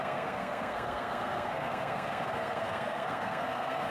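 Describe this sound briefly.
Crane truck's diesel engine running steadily to drive its loader crane as it lifts a heavy load, with a steady whine on top.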